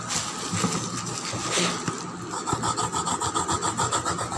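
Quick back-and-forth rubbing on drawing paper over pencil marks. The strokes settle into an even rhythm about halfway through.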